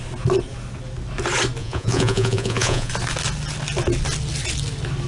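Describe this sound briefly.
Plastic shrink-wrap being torn and crinkled off a sealed box of trading cards, with a few sharp knocks as the cardboard box is handled on the table.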